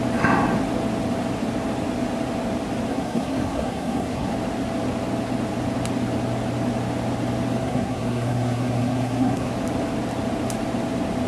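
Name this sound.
room tone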